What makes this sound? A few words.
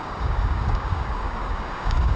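parachute lines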